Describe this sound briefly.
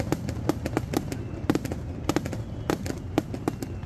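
Finale barrage of aerial fireworks: shells bursting in rapid succession, with many overlapping bangs and crackling.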